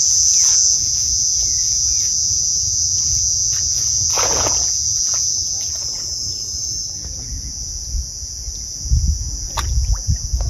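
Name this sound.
insects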